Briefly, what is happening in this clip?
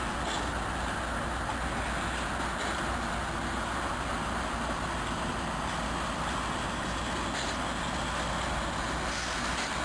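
Steady rumble of moving heavy vehicles.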